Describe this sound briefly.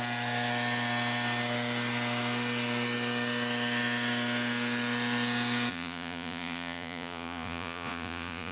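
Backpack leaf blower's two-stroke engine running steadily at high throttle, blowing grass clippings off a concrete driveway.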